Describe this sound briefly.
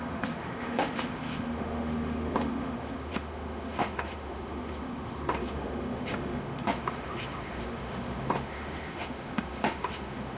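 Tennis ball struck back and forth by rackets in a steady practice rally.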